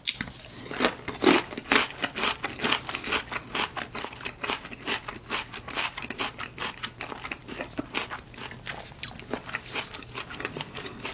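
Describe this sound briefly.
Close-miked chewing of giant salmon sushi.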